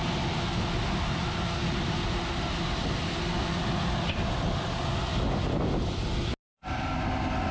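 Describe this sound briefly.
John Deere combine running while its unloading auger pours shelled corn into a truck: a steady engine and machinery drone with the hiss of falling grain.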